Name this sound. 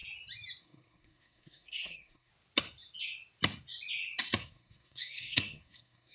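digging tool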